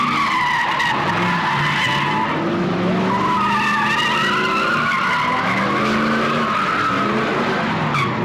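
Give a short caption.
Cars doing donuts: tyres squealing continuously, the squeal wavering up and down in pitch, over engines revving up and down hard.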